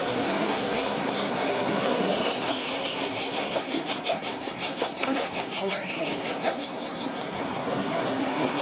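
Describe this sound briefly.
Metal lathe turning a part: the cutting tool scraping and squealing against the spinning workpiece over the belt-driven machine's running.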